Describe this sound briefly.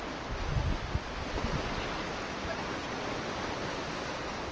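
Small sea waves washing against shoreline rocks as a steady hiss.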